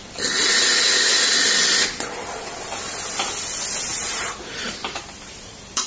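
A loud airy hiss of about a second and a half, then a softer breathy hiss of about two seconds: a long direct-lung draw through a Wismec Reux rebuildable tank atomizer with its airflow wide open, then the exhale of a big cloud of vapour. A few short puffs follow near the end.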